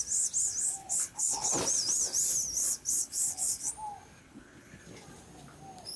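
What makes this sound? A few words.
animal call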